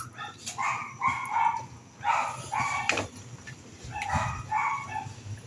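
A small dog yapping in three quick bursts of short high-pitched barks, with a couple of sharp clicks in between.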